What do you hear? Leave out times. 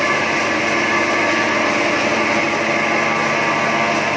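Small rice milling plant running, driven by its 45 kW electric motor through a flat belt: a loud, steady machine hum and rattle with steady tones, freshly started and up to speed.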